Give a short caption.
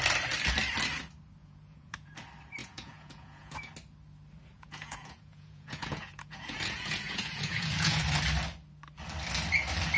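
Small homemade tracked robot driving: its two electric drive motors whirring with a low hum while the tracks clatter.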